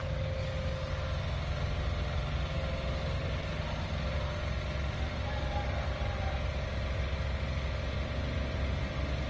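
Rice combine harvester's engine idling: a steady, even low hum.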